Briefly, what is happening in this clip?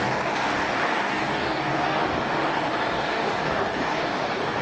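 Steady running noise of vehicle engines idling, with a few faint sharp clicks in the latter part.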